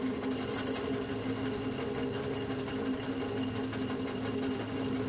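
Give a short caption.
Small feed pellet mill driven by a 2 hp electric motor, running with a steady hum as it presses chicken feed into pellets. Pellets spill off its chute into a plastic tub.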